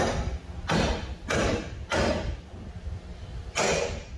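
Hammer blows on the steel front suspension of a Toyota Corolla, five sharp strikes, each ringing briefly. Four come in quick succession, then a pause, then one more near the end. The hammering is to knock loose a part that won't come out.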